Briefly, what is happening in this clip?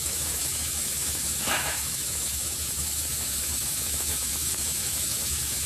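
Cauliflower florets sizzling in hot oil in a pan as they are stirred with a wooden spatula, a steady hiss.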